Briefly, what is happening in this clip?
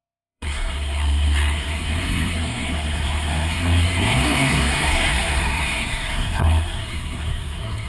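Triumph Sprint GT motorcycle's three-cylinder engine running at walking pace, heard from a helmet camera, its pitch falling as the bike slows.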